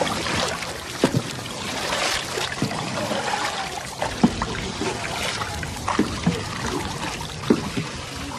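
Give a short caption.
Wooden paddles stroking through water beside small wooden canoes: water trickling and dripping off the paddle blades, with irregular short splashes and clicks.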